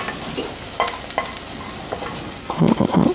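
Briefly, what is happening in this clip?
Wooden spoon stirring in a frying pan of black beans, with scattered light clicks and knocks of the spoon on the pan.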